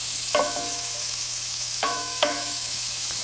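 Diced onions sizzling gently in bacon grease in a cast-iron skillet, stirred with a wooden spoon that knocks against the pan about four times, each knock ringing briefly.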